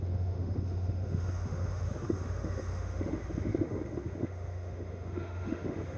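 VIA Rail passenger train pulling out of the station, its LRC coaches rolling past close by: a steady low rumble with irregular wheel clatter, and a faint high whine that rises slowly in pitch.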